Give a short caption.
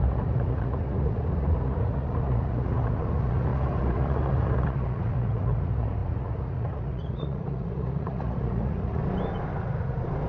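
Honda Click 125 scooter's single-cylinder engine running at low speed. It hums steadily, its pitch rising and falling slightly with the throttle.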